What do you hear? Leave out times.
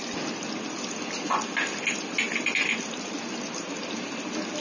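Beef curry simmering in a pot: a steady bubbling hiss from the thick gravy.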